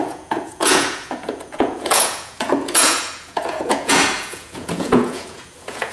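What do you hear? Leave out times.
Clicks, knocks and clattering of plastic parts and a screwdriver as the air filter housing on a BMW M62 V8 is unclipped and its lid taken off.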